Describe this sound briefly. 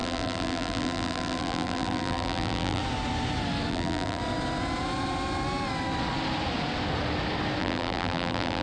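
FPV racing quadcopter's motors whining, several tones rising and falling together with the throttle, over heavy wind rush on the onboard camera's microphone.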